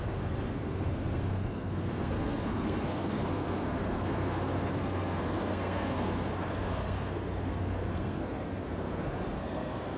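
Large sportfishing yacht running at speed: a steady low diesel engine drone under the rush of its wake and spray, with wind buffeting the microphone. The water noise grows stronger about one and a half seconds in, and the drone weakens near the end.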